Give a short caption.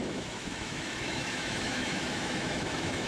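Intercity train hauled by a Deutsche Bahn class 101 electric locomotive passing at speed, with a steady rushing and rumbling of coach wheels on the rails.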